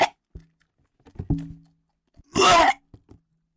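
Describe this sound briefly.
A man retching and coughing over a metal tray, gagging on a mouthful of hot-chilli bean curd: six harsh, hacking heaves.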